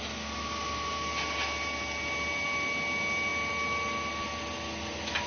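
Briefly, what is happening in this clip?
Heavy diesel construction machinery, a Hyundai crawler excavator loading a dump truck, running steadily with a deep engine hum.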